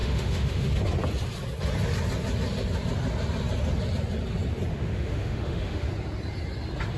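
Freight train passing, its autorack cars rolling by on the rails with a steady low rumble.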